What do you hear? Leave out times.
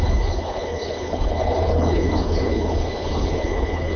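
Walkera QR LadyBird micro quadcopter's small motors and propellers buzzing steadily in flight, over a low rumble.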